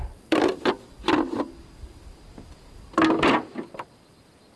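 Plastic lids of an Instant Pot multicooker clattering and scraping as they are handled and set down on a wooden table, in three short bouts.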